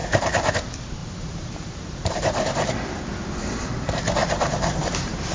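Paintbrush scrubbing thick paint, three short scratchy bursts of strokes about two seconds apart, each under a second long and made of several quick rubs.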